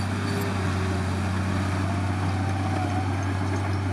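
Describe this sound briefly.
Komatsu D53P bulldozer's diesel engine running with a steady low drone, and a faint whine that rises and falls now and then.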